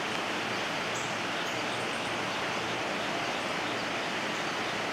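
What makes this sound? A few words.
ambient noise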